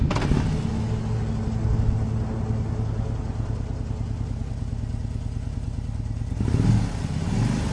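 Motorcycle engine sound, starting with a few sharp clicks and then running steadily. In the last few seconds it is revved up and down several times.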